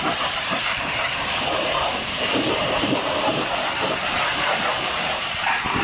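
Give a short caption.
High-pressure washer jet blasting water against a tipper trailer's tyres, wheels and undercarriage: a steady hiss with irregular spattering as the jet moves across metal and rubber.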